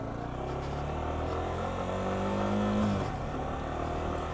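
Yamaha R15 V4 motorcycle's single-cylinder engine running under way. Its pitch rises gently and then drops back about three seconds in.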